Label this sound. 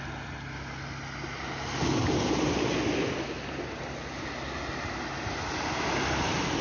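sea waves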